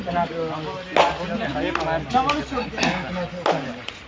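Players' voices calling out during a kabaddi raid, broken by four sharp hand smacks: the first about a second in, the last near the end.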